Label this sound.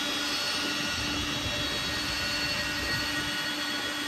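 jet engine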